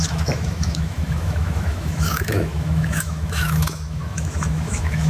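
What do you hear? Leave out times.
A puppy biting and crunching a whole raw carrot, irregular wet crunches and gnawing over a steady low hum.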